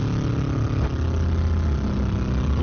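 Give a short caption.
Demolition derby car engines running and revving, the engine note falling and rising again.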